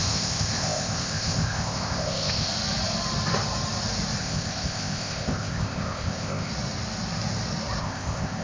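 Steady hiss of okonomiyaki sizzling on a hot iron griddle, over a constant low rumble from the griddle's burners.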